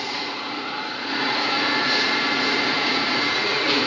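Steady drone of workshop machinery running, a constant hum and hiss with a few faint steady tones. It is slightly quieter in the first second and a half, then holds level.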